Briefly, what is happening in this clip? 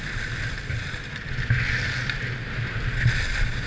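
Skis sliding over snow, their edges scraping and hissing louder and softer through the turns, with low wind rumble on the microphone.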